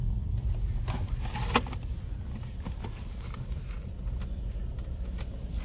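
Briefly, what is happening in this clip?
Car's engine and tyre noise heard from inside the cabin: a steady low rumble as the car moves slowly up to the wash bay, with scattered sharp clicks and knocks.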